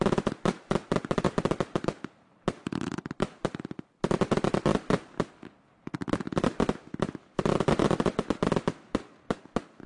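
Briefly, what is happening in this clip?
Firework battery cakes firing.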